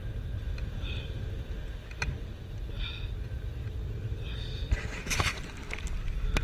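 Strong wind buffeting the microphone of a camera worn while parasailing, a steady low rumble, with a few sharp knocks and rustles near the end.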